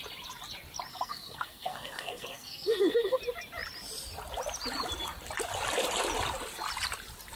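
Shallow river water splashing and trickling as a serval wades through it toward the bank, with denser splashing about two-thirds of the way through. Small birds chirp in the background, and a short wavering call sounds about two and a half seconds in.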